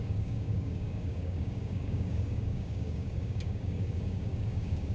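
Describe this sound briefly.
Steady low rumble of a John Deere combine's engine and threshing machinery running while harvesting soybeans, heard inside the cab, with a few faint ticks.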